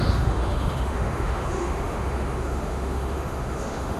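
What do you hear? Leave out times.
Open-field ambience.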